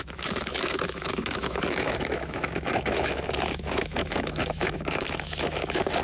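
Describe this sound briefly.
Water poured from a plastic jug into a foil-and-plastic drink-mix pouch.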